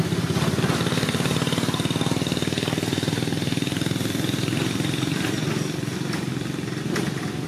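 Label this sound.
engine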